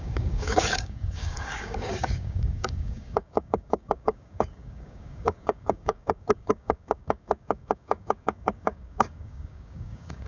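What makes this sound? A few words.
knife chopping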